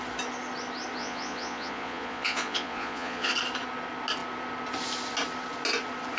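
A metal spatula clicks and scrapes against a marble-coated aluminium nonstick tawa as pancakes are turned, with several sharp clicks from about two seconds in. Under it runs a steady hiss and a faint low hum. About half a second in there is a quick run of five short high chirps.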